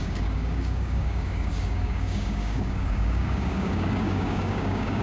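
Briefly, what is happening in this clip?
Heavy diesel earthmoving machinery running steadily with a deep engine rumble.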